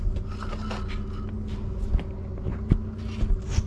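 Boat's outboard motor idling steadily, with scattered clicks and knocks on the boat.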